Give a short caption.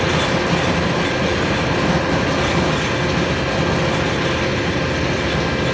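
Tennessee Tornado, a steel looping roller coaster, with its train running along the tubular track in a continuous rumble.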